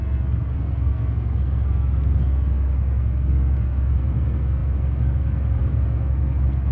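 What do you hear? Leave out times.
Steady low engine and road rumble of a vehicle driving along, heard from inside the cab.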